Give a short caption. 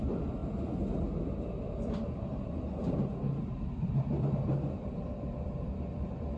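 Cabin running noise of a Kyushu Shinkansen train at speed: a steady rumble of wheels and track.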